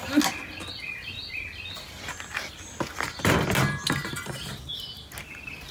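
Birds chirping repeatedly in short high notes, with a few sharp knocks and clatters, the loudest a cluster a little past halfway.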